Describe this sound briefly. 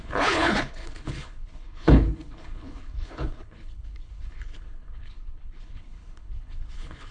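Close handling noises of a watch and fabric at a stone counter: light clicks and cloth rustles throughout.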